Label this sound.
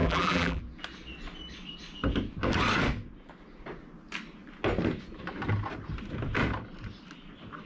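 power screwdriver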